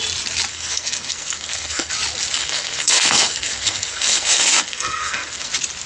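Thin plastic carry bag crinkling and rustling as it is twisted and knotted by hand, with two louder rustles about two and a half seconds in and again about a second and a half later.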